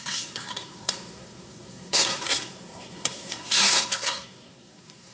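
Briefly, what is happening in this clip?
Slotted steel spoon scraping and clanking against a metal serving tray and an aluminium cooking pot as raw chicken pieces are pushed into the pot. It is an uneven run of scrapes and clatters.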